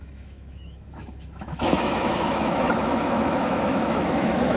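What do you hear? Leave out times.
Water from a filling-station hose rushing into a water bladder: after a few clicks of the fittings.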